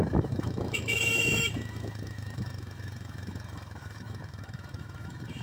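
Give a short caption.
Motorcycle engine running steadily as the bike is ridden over a rough dirt mountain track.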